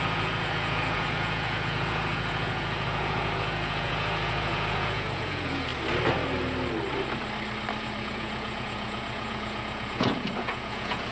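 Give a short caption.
Diesel excavator working: the engine runs steadily under many sharp clanks and knocks.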